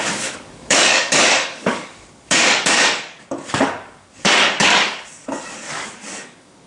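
Plasterboard sheet being knocked in against its dabs of adhesive to push the bottom of the board further in. Three pairs of loud knocks, each pair about a second and a half after the last, with fainter knocks near the end.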